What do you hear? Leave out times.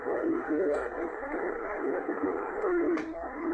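Australian marine weather broadcast from station VMC: a voice reading over steady static, received in upper sideband on 12365 kHz shortwave and heard through a Tecsun PL-990X radio's speaker. The audio is narrow and thin.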